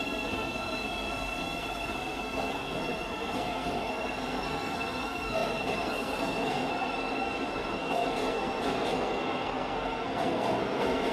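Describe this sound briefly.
Thameslink Class 700 electric multiple unit pulling out of an underground platform and gathering speed. A steady high whine runs throughout, and the rumble of the wheels grows louder as the carriages pass.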